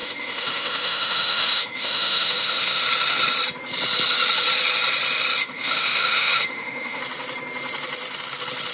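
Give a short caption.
Power tool working wood in repeated passes.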